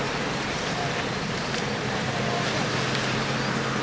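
Steady low hum like a distant motor, under an even wash of wind noise on the microphone.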